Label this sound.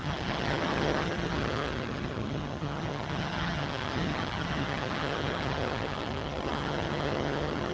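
sea waves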